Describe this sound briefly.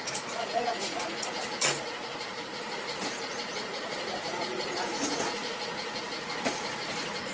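A finished fabric backpack being handled and lifted: a scatter of light clicks and knocks.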